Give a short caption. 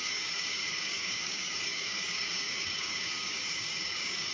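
Large vertical wood band saw running and ripping a log lengthwise, a steady, even hissing noise with no break.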